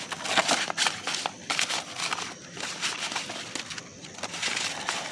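Paper pamphlets being gathered up off rough asphalt by a gloved hand: a run of short scrapes, rustles and crinkles as the paper slides on the gritty ground.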